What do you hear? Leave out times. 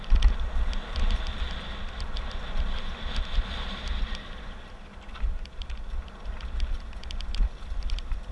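Mountain bike descending a dirt and gravel trail: tyres rolling over the rough surface, with frequent small rattles and knocks from the bike over bumps. Heavy wind buffeting on the microphone throughout.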